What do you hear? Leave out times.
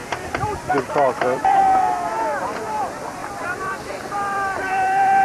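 Spectators' voices calling out and cheering, none of it clear enough to make out words.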